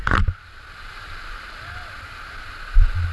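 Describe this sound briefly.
Steady rushing of a whitewater creek's rapids, running fast at flood-high water.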